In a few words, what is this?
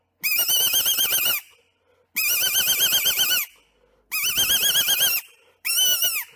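predator call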